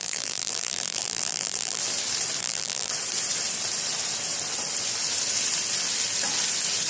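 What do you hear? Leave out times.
Cut yardlong beans (sitaw) sizzling in oil in a frying pan.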